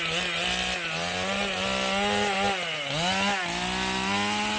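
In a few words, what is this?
chainsaw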